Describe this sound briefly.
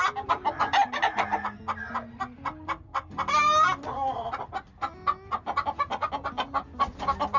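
Doc Robinson gamefowl roosters crowing.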